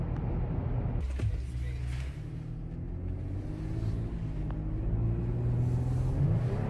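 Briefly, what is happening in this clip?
Toyota 4Runner's 4.0-litre V6 under hard acceleration, heard from inside the cabin.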